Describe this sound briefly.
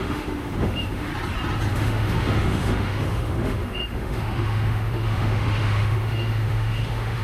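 Dump truck's diesel engine running under load as the tipper bed unloads soil.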